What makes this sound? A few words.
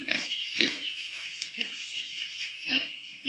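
pig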